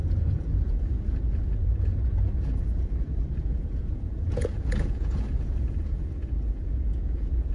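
Heard from inside the cabin, a car driving slowly along an unpaved dirt track, its tyres and engine making a steady low rumble. Two short sharp knocks come a little over halfway through.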